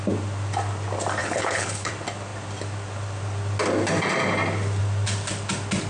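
Shallots and garlic tipped into a clay mortar with a rattle about three and a half seconds in, after a few clinks of the plate. In the last second or so a wooden pestle starts pounding them in the mortar with regular knocks, about four a second, over a steady low hum.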